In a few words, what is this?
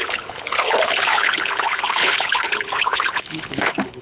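pouring water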